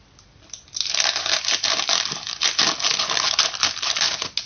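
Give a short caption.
Thin clear plastic wrapper around a jumbo trading card being torn open and crinkled.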